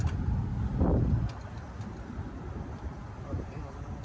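A low rumble with a brief louder swell, fading away about one and a half seconds in, followed by faint light metallic clicks of a licence plate and its fasteners being handled against a truck's plate bracket.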